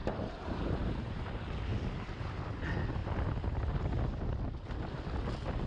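Gusty wind buffeting the microphone of a camera on a windfoil's boom as the board gathers speed, with water rushing and splashing under it. The noise is heavy and low, and it rises and falls with the gusts.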